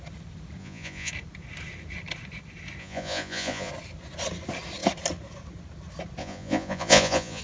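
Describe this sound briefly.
Polaroid SX-70 Land Camera Model 2 handled and unfolded, with a few sharp clicks and snaps of its folding body and parts spread through, and soft rubbing and handling noise between them.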